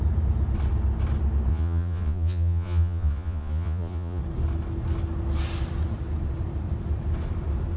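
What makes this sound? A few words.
bus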